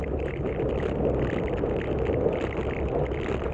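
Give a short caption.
Steady road and wind noise of a bicycle riding along a city street, with many small scattered ticks and rattles.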